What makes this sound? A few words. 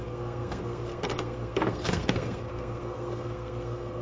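drill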